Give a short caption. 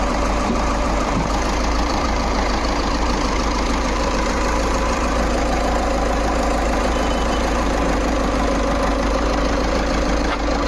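Volkswagen Vento 1.6's engine idling steadily while its air-conditioning system is refilled with refrigerant gas.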